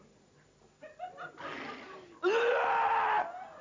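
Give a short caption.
A man's wordless comic vocal noises.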